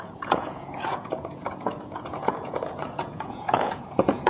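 Detergent powder and water being stirred in a plastic bowl: irregular clicks and scrapes of the stirrer against the sides and bottom of the bowl.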